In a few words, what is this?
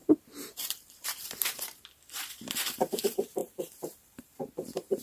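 chicken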